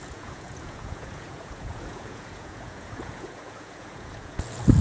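Shallow river water running steadily. A brief, loud low rumble near the end.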